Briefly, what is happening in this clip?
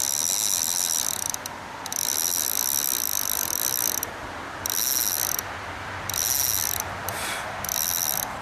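Fly reel's drag buzzing in five spells as a hooked fish pulls line off.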